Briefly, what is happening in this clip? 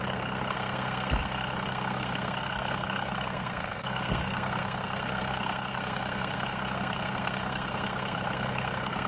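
Tractor engine idling steadily.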